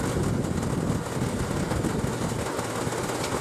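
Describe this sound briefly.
Large drum fan running close by: a steady rush of air with a low motor hum.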